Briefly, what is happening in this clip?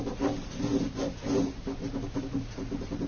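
Pen nib scratching across paper in short drawing strokes, heard over a low hum that swells and fades.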